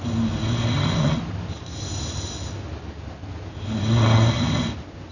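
A sleeping dog snoring: two snores, each about a second long and about three and a half seconds apart, each followed by a softer, hissing breath out.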